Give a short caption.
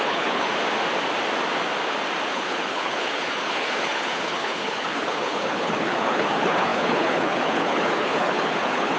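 Calm ocean surf: small waves breaking and washing up on the shore.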